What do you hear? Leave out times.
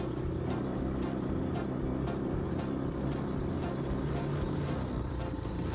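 ATV engine running steadily while the quad is being ridden.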